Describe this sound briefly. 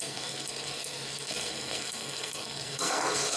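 Pork and brinjal sizzling in a wok while a spatula stirs them.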